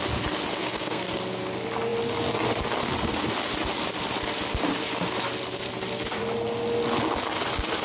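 Bissell Power Force Helix upright vacuum running on carpet, its motor humming steadily while small hard debris crackles and clicks as it is sucked up through the nozzle.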